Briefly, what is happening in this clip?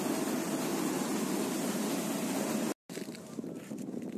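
Combine harvester running steadily while cutting wheat: a loud, dense, even machine noise.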